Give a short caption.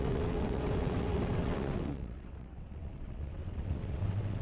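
Heard from a camera on board a coroplast profile F-18 RC plane: its electric motor and propeller run with a steady whine.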